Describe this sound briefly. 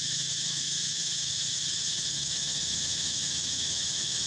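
Steady, high-pitched insect chorus that holds at one even level throughout.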